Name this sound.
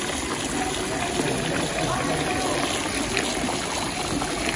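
fountain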